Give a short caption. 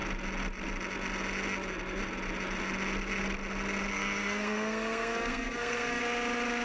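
Kawasaki ZX-10R's inline-four engine running at speed on track, under heavy wind rush on the onboard microphone. Its pitch holds steady for long stretches.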